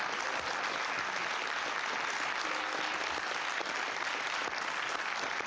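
Studio audience applauding steadily after a correct answer on a game show, a dense, even clatter of many hands clapping.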